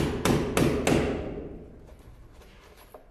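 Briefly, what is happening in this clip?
Hammer driving nails into the wall to fix PVC electrical conduit.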